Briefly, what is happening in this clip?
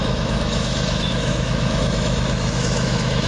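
Freight train rolling by: autorack cars rumbling and clattering along the rails.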